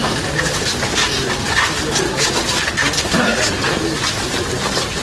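Outdoor ambience of a group walking down a lane: many short ticks of shuffling footsteps on dirt and grit, with a bird cooing and faint voices.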